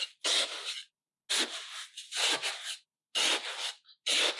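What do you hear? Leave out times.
Small plastic toy shovel digging and scooping damp sand.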